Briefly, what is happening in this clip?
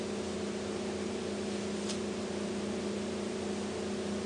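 A steady electrical hum, with a few faint light clicks of a metal spoon against the metal filter basket of a stovetop espresso maker as ground coffee is spooned in.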